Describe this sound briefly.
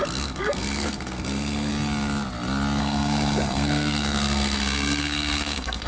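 Mini motorcycle (pocket bike) engine revving as it is ridden off, its pitch dipping and rising again several times and getting louder.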